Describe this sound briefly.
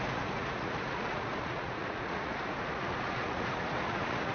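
Yamaha R1 motorcycle being ridden at a steady road speed, heard from a bike-mounted camera: a heavy rush of wind over the microphone with the inline-four engine's steady drone underneath.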